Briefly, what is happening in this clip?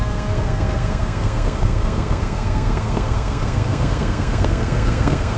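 Race car's engine at full throttle heard from inside the cockpit, revs climbing slowly in one gear down the straight, over heavy road and wind noise.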